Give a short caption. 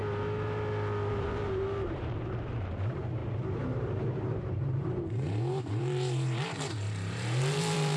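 Jet sprint boat's engine running hard and steady at high revs, dipping briefly in pitch a few times.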